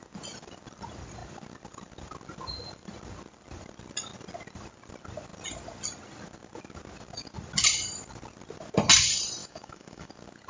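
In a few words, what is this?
barbell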